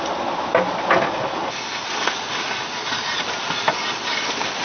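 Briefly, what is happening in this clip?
Steady high buzzing of insects in the vegetation, with scattered sharp knocks and clicks of footsteps and handling on bamboo.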